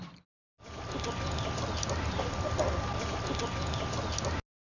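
Chickens clucking against outdoor ambience with scattered small clicks and a faint steady high tone, cut by two short gaps of dead silence, one about half a second in and one near the end.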